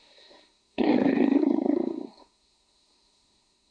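A man's voice making a loud, rough growling groan, about a second and a half long, starting abruptly about a second in.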